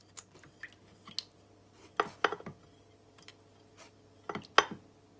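A silicone spatula scraping and tapping a few times against a cooking pot and plate as the last of a sauce is poured out and drips into the pan. There are three short clusters of clicks and scrapes, with quiet between them.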